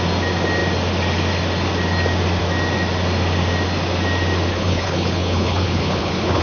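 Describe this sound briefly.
Steady mechanical hum of winery equipment with clattering noise.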